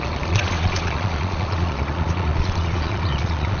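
Steady low rumble of wind on the microphone by an open riverbank, with a few faint scattered clicks; a child's shout breaks in right at the end.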